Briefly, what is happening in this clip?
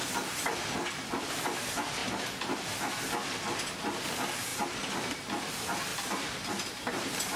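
Tweetsie Railroad No. 190, a 2-8-2 steam locomotive, heard from inside its cab while running: rhythmic exhaust chuffs over a constant steam hiss and mechanical clatter.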